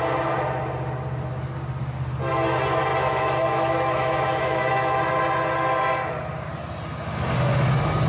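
Diesel freight locomotive horn sounding a long blast that grows louder about two seconds in, then a second blast near the end, the warning signal for a grade crossing. Under it the locomotives' diesel engines rumble, loudest as they pass about seven and a half seconds in.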